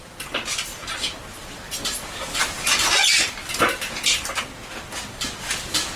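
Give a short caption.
Irregular metallic clicks, clinks and rattles from hands working on a road bike's rear wheel, cassette and chain; several of the knocks ring briefly.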